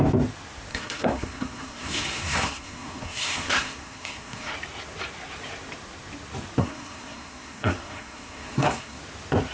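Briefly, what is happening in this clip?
A spoon knocking and scraping against a plastic jug as soap batter is stirred.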